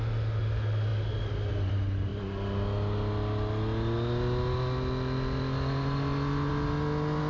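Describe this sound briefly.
Triumph Street Triple RS's inline three-cylinder engine running under way, its pitch rising and falling with the throttle.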